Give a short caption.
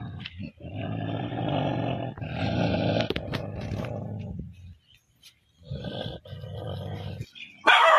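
Dogs growling at their own reflection in a mirror: low growls in long stretches.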